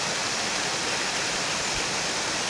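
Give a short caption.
Water pouring and splashing steadily down a stepped rock cascade into a pool, a continuous rushing hiss.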